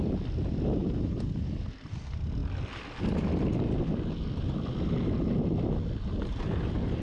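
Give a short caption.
Wind rumbling over a GoPro's microphone during a fast mountain-bike descent, with tyre noise on a dry dirt trail and knocks from the Yeti SB5 full-suspension bike.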